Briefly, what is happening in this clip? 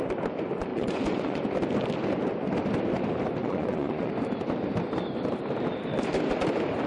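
New Year's Eve fireworks and firecrackers going off all around in dense succession.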